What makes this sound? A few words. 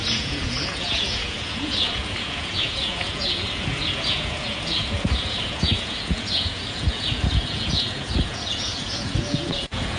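birds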